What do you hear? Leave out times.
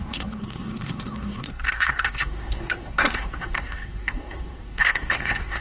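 Small scrapes, rattles and clicks of a diecast model car and its cardboard box insert being handled while the thin metal twist-tie wires holding the car are untwisted.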